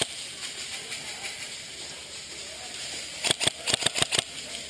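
Airsoft gunfire: two or three sharp cracks at the start, then a rapid string of about eight shots within a second past the middle.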